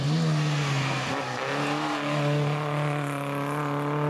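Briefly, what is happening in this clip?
Small four-cylinder historic rally cars, Autobianchi A112s, driven hard through hairpin bends.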